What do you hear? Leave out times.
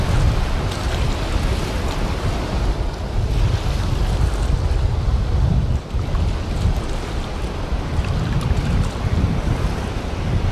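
Sea surf washing in shallow water, with heavy wind buffeting on the microphone.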